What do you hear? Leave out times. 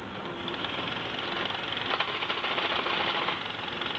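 Construction work: a mini excavator's engine running under continuous rapid hammering, as of concrete being broken, which lets up briefly a few times.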